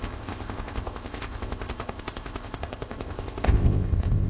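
Small helicopter's rotor chopping in rapid, even beats as it flies over. About three and a half seconds in, the sound jumps suddenly louder into a heavy low rumble from the rotor close by.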